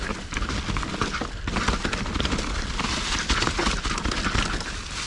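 Mountain bike riding a rough trail: a continuous clatter of quick, irregular knocks and rattles from tyres, chain and frame over dirt and rocks, over a steady low rumble.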